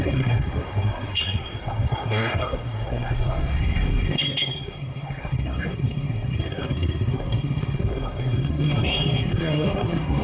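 Busy street ambience: a motorcycle engine running low as the bike rides slowly through the crowd, with passers-by talking. Several short toots come through about one, two, four and eight and a half seconds in.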